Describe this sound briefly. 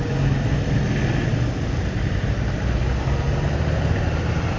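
Road vehicle engine running steadily, a low rumble with hiss above it.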